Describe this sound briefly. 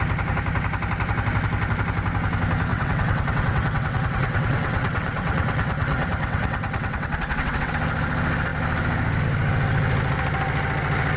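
Engine of a wooden river passenger boat running steadily, with a fast, even beat.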